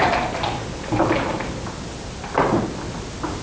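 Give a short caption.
A few faint clicks and taps of backgammon checkers or dice being handled on the board.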